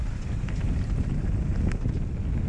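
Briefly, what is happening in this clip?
Wind buffeting a helmet-mounted camera's microphone on a fast mountain-bike descent, a steady heavy rumble, mixed with scattered clicks and rattles from the bike going over a rough dirt trail.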